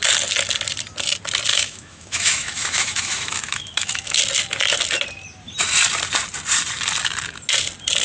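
Gravel poured by hand into a plastic pot onto broken brick and roof-tile pieces, rattling and crunching in three spells of a second or two each.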